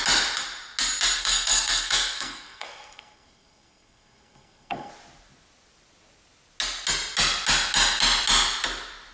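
Wooden-handled hammer tapping a Kobalt wood chisel, chopping out the latch mortise in a pocket door's edge. Three runs of quick, sharp taps about five a second, with two single taps in the pause between the second and third runs.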